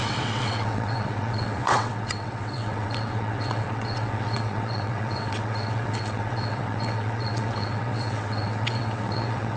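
Steady low hum with faint, even high ticking about three times a second, and one sharp click about one and a half seconds in.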